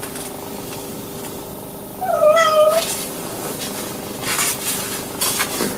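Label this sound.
cat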